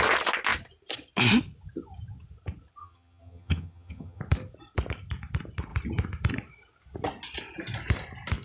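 Scattered quiet clicks, knocks and wet splashes from handling a freshly landed barracuda in a small boat, with water lapping at the hull. One louder knock comes about a second in.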